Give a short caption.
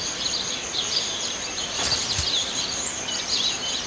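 Natural ambience: a steady high-pitched insect trill with many short bird chirps over it, and a few faint clicks.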